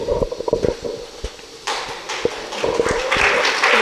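Handheld microphone being carried and handed over: a string of faint knocks, clicks and rubs from handling, with the sound cutting out briefly before the middle.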